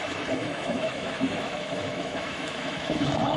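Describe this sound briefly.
Underwater noise picked up by a diver's camera: a steady muffled rush.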